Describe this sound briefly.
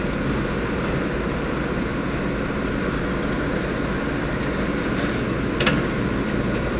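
Drill press motor running steadily while a quarter-inch bit drills out a plugged hose-barb hole in a plastic reservoir bottle.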